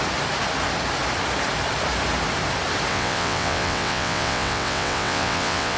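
Steady rain falling, an even hiss with no separate drops or knocks standing out.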